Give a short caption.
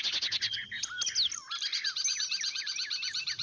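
Songbirds singing in a dense, almost unbroken stream of rapid chirps, trills and whistles, several songs overlapping. This is a compiled masteran recording, the kind played to caged songbirds so they learn new phrases.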